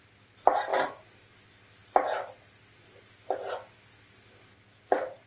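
Knife cutting on a cutting board: four separate strokes, each a sharp knock, about a second and a half apart.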